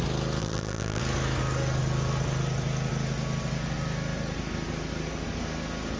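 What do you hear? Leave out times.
Cub Cadet RZT-50 zero-turn mower's engine running steadily as the mower is driven. It is a formerly non-starting mower now running after a new carburetor and crankshaft seal.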